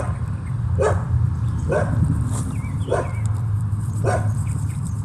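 A large dog making short vocal sounds about once a second while its mouth is held open and its teeth are brushed, a procedure it dislikes but puts up with.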